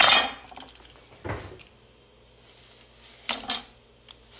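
A kitchen knife and utensils knocking on a wooden cutting board: one loud, sharp knock at the very start, then a few fainter knocks and clicks.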